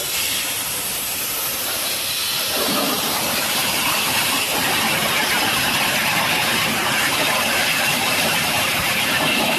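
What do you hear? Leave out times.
A 60,000 psi waterjet cutting through a plate: the high-pressure stream gives a loud, steady hiss.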